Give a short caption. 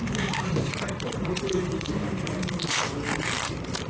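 Pokémon card booster pack's foil wrapper crinkling and being torn open by hand, with a run of small crackles and a few louder rips.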